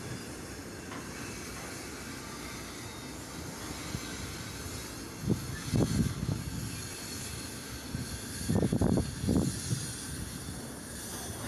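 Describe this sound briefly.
Double-stack container train's well cars rolling past, their steel wheels rumbling and squealing on the rails. A few louder low rumbles come and go along the way.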